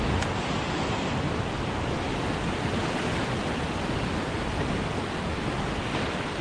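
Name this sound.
ocean surf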